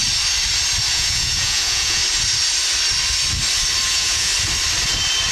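Freight train of covered hopper cars rolling slowly past, a steady hiss over an uneven low rumble.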